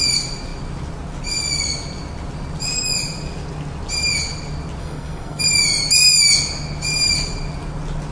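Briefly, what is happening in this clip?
Tawny owl calling.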